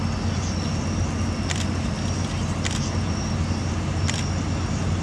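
Steady low hum of city background noise, with a faint high whine and three sharp clicks about a second apart.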